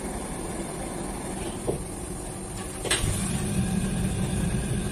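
Steady roar of a restaurant wok station's gas burner and extractor hood, with a metal ladle knocking against the wok twice. The low roar grows louder about three seconds in.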